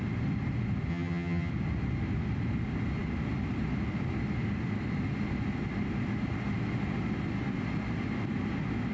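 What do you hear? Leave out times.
Cabin noise of a Boeing 777-300ER taxiing, heard from a window seat over the wing: its GE90-115B engines running near idle give a steady high whine over a low rumble.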